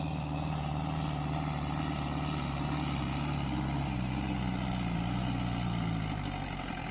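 Diesel tractor engine pulling hard up a steep slope under load, running steadily; its pitch rises about halfway through and drops back near the end.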